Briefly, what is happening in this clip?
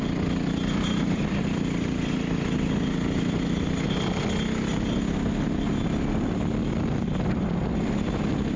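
A racing go-kart's engine running hard at speed, heard onboard the kart. It holds a fairly steady pitch.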